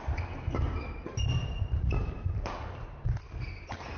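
Badminton rally on an indoor court: a series of sharp racket hits on the shuttlecock and footfalls, mixed with short high squeaks of court shoes on the floor.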